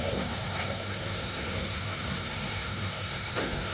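Steady chirring of night insects over a low steady hum. Near the end comes a soft splash as handfuls of mushrooms are pushed into a pot of hot water.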